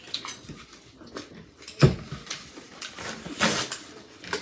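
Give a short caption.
Clam shells and a spoon clicking and clattering against each other and the bowl while steamed clams are eaten by hand, in scattered sharp knocks.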